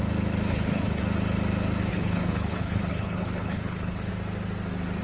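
2002 Polaris Sportsman 700's twin-cylinder four-stroke engine idling steadily, warmed up after about ten minutes of running.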